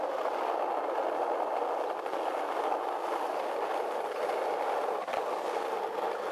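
Skateboard wheels rolling on street asphalt: a steady rolling roar with an occasional faint click.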